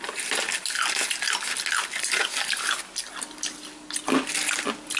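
Wasabi-flavoured almonds being crunched and chewed, with a small foil snack pouch crinkling in the hand: a steady run of short, crisp crackles and crunches.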